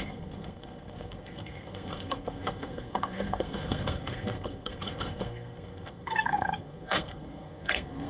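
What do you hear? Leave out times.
Wire balloon whisk stirring a thick flour-and-water batter in a stainless steel bowl.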